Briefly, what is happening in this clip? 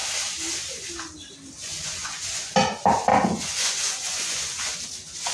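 Disposable plastic gloves rustling and crinkling as they are pulled and smoothed on the hands.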